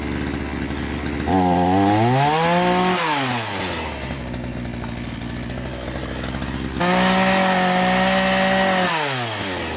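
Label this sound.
chainsaw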